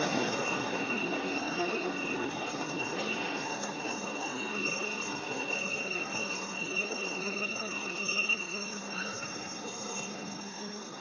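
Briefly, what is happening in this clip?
Flat wagons of a Rhaetian Railway track-works train rolling slowly past on metre-gauge track, their wheels squealing in several steady high tones over the rumble of rolling.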